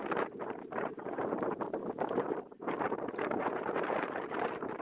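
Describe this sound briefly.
Wind gusting over the microphone.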